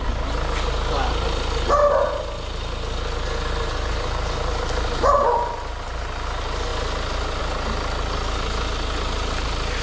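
Hyundai Tucson diesel engine idling steadily with the bonnet open, a constant low hum. Two short calls break through, about two and five seconds in.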